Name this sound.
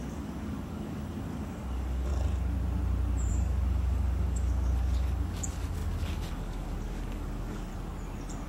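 bird chirps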